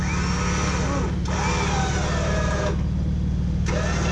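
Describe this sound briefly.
Jeep Wrangler's engine running at idle, a steady low hum throughout.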